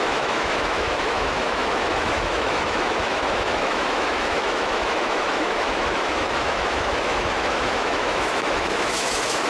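River flowing steadily, a constant even rush of water. Near the end, a crackle of brush and leaves rustling.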